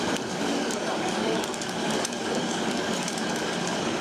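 Busy kitchen noise: a steady rush of sound with frequent clinks and clatters of utensils and cookware.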